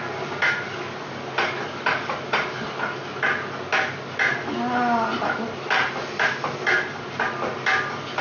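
Wooden spoon knocking and scraping against a stainless steel saucepan as a sauce is stirred: sharp knocks about twice a second.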